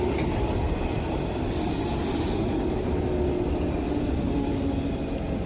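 Electric commuter train running along a station platform: a steady rumble of wheels and motors with a low hum, slowly easing, and a short high hiss about two seconds in.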